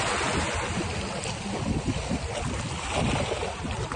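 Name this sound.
wind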